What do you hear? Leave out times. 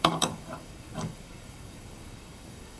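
Sharp metal clinks of a steel adjustable wrench being picked up and set against a brass valve fitting as it is tightened into a brass tee. They come in two groups.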